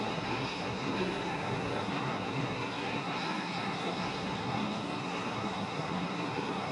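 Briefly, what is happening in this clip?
Lockheed Martin F-22 Raptor's Pratt & Whitney F119 turbofan jet engines running on the flight line.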